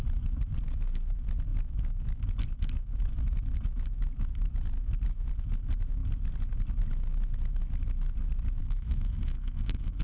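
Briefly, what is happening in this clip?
Steady rumble and wind buffeting on a vehicle-mounted camera travelling fast down a gravel dirt road, with a scattered crackle of gravel and bumps throughout.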